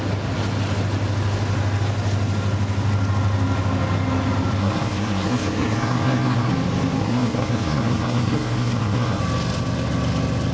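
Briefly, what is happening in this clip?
Double-stack container cars of a Union Pacific intermodal freight train rolling past close by: a steady, loud rumble of steel wheels on rail.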